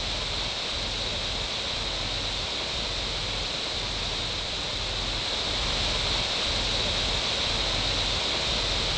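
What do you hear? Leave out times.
Water pouring over a check dam into the pool below.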